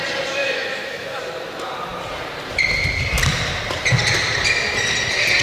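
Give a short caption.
Badminton doubles rally in a sports hall.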